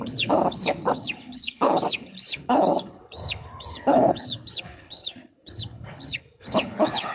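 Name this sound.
chickens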